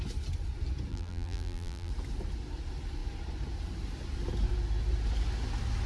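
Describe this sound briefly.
A Jeep's engine runs as it crawls along a rough off-road trail.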